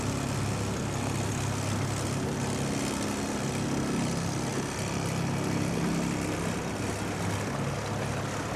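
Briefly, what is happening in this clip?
A boat's motor running steadily, a low droning hum that rises and falls a little in level.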